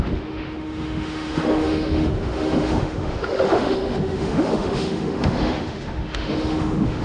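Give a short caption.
Kayak paddle strokes splashing in the river, with wind buffeting the microphone and a steady low hum underneath.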